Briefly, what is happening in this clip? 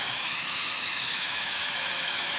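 Electric angle grinder with a sanding disc running steadily against wood, giving a continuous hiss.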